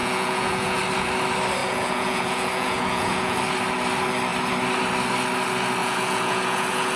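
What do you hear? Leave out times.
Jakadowski Pro X turbine of a large-scale EC-145 model helicopter running with the main and tail rotors turning on the ground: a high turbine whine over the rotor and drivetrain hum.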